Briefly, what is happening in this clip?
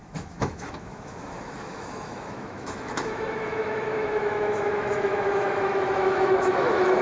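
Moscow metro 81-765 'Moskva' train pulling away.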